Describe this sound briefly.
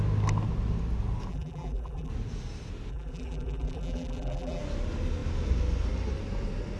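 Cars passing close by at a street intersection, their engines and tyres making a low rumble.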